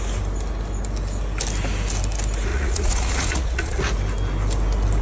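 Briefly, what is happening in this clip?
A kitten playing on a tatami mat, with faint scattered taps, scratches and rustles over a steady low hum.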